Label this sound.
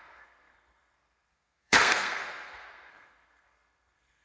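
pistol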